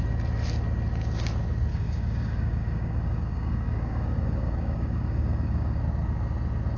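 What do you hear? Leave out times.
Tractor engine running steadily with a low hum.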